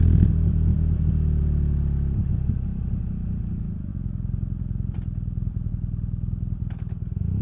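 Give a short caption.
Motorcycle engine and exhaust on the move.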